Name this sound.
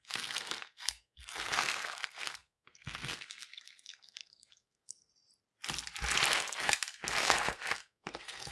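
crunchy slime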